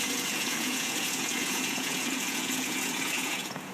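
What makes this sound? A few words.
draining water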